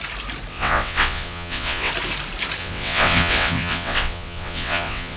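Splashing in shallow sea water as boys wade and throw water at each other: a run of separate sharp splashes over the wash of small waves.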